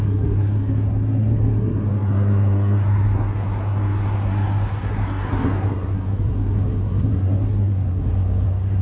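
A tuk-tuk's engine runs steadily with a low hum while the three-wheeler drives along, mixed with road and traffic noise. A hiss of passing traffic swells up in the middle and fades again.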